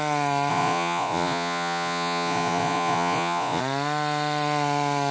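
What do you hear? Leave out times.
Chainsaw running at high revs.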